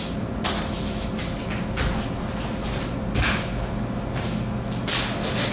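A few scattered knocks and clatters of someone moving about the room and handling things, the clearest about a half, three and four and a half seconds in, over a steady low hum.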